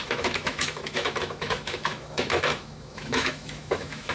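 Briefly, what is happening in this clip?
Cat claws scratching and catching on the sisal rope of a scratching post as a cat climbs and swats at it.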